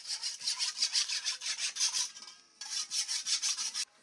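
Rapid rasping strokes of a blade working back and forth, about six a second, in two runs broken by a short pause.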